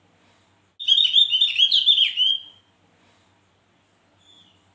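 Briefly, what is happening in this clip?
Caged opior jawa (Javan grey-throated white-eye) singing.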